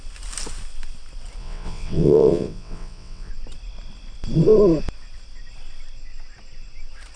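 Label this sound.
animal call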